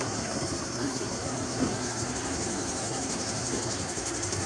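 A vehicle engine idling steadily, with a brief knock about one and a half seconds in.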